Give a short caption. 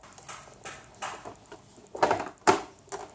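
Knocks and clatter from handling the M-Audio Axiom 49 MIDI keyboard's plastic body and key assembly during reassembly: a string of separate knocks.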